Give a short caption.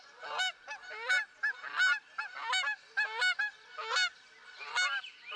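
A flock of geese honking.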